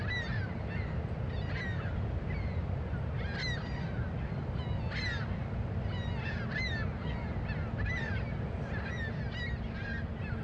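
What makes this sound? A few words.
birds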